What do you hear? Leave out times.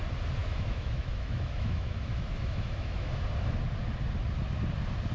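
Steady wash of surf on a beach, with wind buffeting a GoPro's microphone and giving a constant low rumble.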